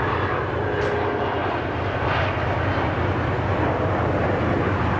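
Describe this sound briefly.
Soviet-built two-section diesel freight locomotive standing with its engine idling, a steady low drone.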